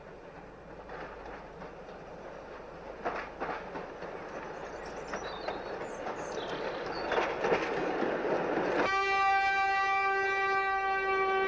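Gravity slate train of narrow-gauge slate wagons rolling down the line without a locomotive, a rumble with clicks and clacks of wheels over rail joints that grows louder as the wagons come past. About eight and a half seconds in, a horn sounds one long steady note lasting about three seconds.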